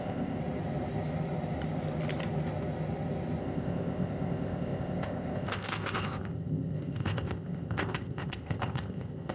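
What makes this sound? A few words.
appliance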